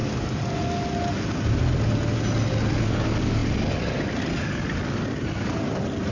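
Several motorcycle engines running as a line of bikes rides past one after another, a steady low engine hum that swells as individual bikes go by, about one and a half seconds in and again near the end.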